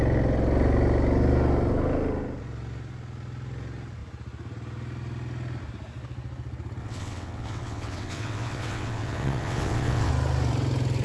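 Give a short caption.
A Yamaha Grizzly 700 ATV's single-cylinder engine running while riding a forest trail.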